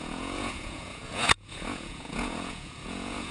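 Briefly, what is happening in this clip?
Off-road dirt bike engine running and revving up and down as it climbs a rough trail, its pitch rising and falling with the throttle.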